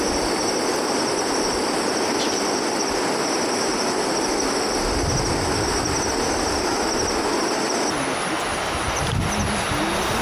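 Insects chirping in a steady, high, finely pulsing trill over an even outdoor hiss. The trill stops about seven and a half seconds in.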